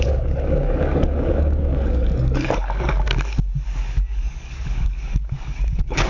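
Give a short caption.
Sea water rushing, splashing and gurgling around a GoPro camera as it goes under and breaks the surface again and again, over a steady low rumble.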